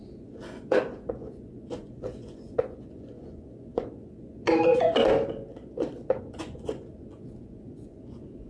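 Scattered light knocks and clicks of a Halloween scarecrow prop's head being handled and fitted onto its frame, with a brief pitched, tone-like sound lasting about a second a little past the middle.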